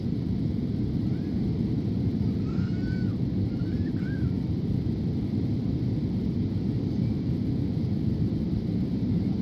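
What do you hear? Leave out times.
Airliner cabin noise on the landing approach: the engines and rushing air make a loud, steady, low noise. A few faint, brief, higher sounds come over it now and then.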